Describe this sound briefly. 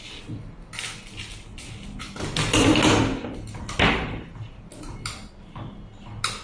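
Handling noise from threading fibre optic cable through the entry ports of a GP03Z dome splice closure base: plastic scrapes, rubs and clicks in irregular bursts, with two louder spells of scraping.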